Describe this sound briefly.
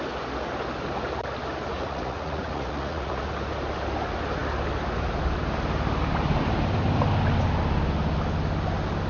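Rushing water of a small mountain river, a steady rush.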